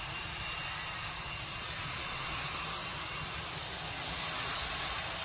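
Jet engines of a Citilink Airbus A320 running at low taxi power as the airliner rolls slowly past close by: a steady rumble with a hiss over it and a faint high whine.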